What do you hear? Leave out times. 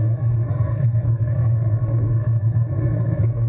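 Loud, steady low rumble with a constant hum of wind and tyre noise from a road bike riding at speed.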